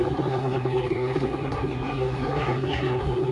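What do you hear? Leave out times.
Koi pond pump and filter system running with a steady low hum. Faint bird chirps come through now and then.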